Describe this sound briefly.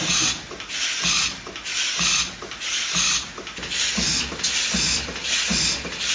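GD33/12X automatic indexing machine for assembling child-safe caps, running its cycle.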